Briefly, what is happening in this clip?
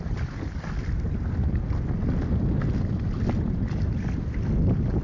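Water rushing and splashing along the hull of a small sailboat under way in choppy water.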